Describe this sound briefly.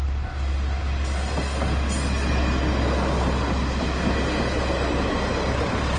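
Japanese level-crossing warning bell ringing in a steady pulsing pattern as a five-car KiHa 40/47 series diesel railcar train approaches.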